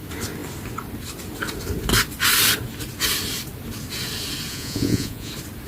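Mostly near silence, broken by a few faint, short scratchy rustles of black yarn and a needle being drawn through a crocheted amigurumi piece, the loudest about two and a half seconds in.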